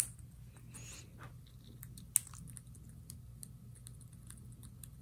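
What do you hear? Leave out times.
Quaker parrot eating a Nutri-Berry seed ball, cracking and nibbling the seeds with its beak: quiet, scattered crunching and clicking.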